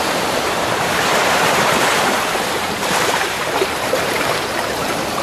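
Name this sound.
water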